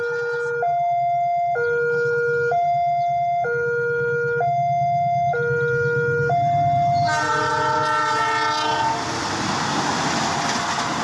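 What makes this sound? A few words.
level crossing alarm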